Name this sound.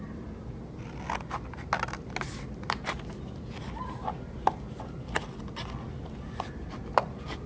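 scissors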